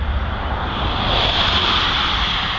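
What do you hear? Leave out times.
Norfolk Southern freight train's tank and covered hopper cars rolling past on the rails: a steady low rumble.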